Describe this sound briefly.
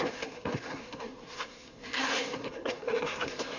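Hands opening a cardboard box: flaps and a tuck tab scraping and clicking against the cardboard, with a few sharp taps.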